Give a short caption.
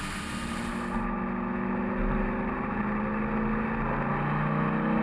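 Lamborghini Gallardo LP 570-4 Superleggera's V10 engine running while driving, its pitch rising and falling with throttle and gear changes.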